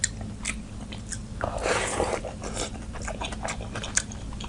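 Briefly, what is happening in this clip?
Close-up eating sounds: crunching and chewing with wet mouth smacks as panta bhat (watery soaked rice) is eaten by hand with fried fish, omelet and raw red onion, many quick crunches through the whole stretch.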